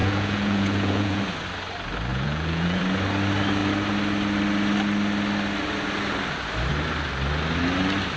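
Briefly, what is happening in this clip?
Land Rover Defender engine revving hard again and again off-road: several long pulls rise and hold.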